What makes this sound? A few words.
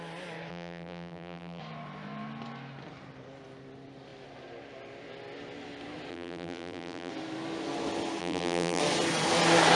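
rally car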